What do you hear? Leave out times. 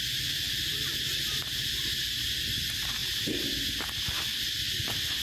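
A steady high-pitched insect drone over a low hum, with a few faint clicks.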